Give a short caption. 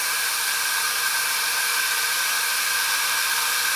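Pot of water on an electric stove hissing as it heats toward a simmer, growing steadily louder.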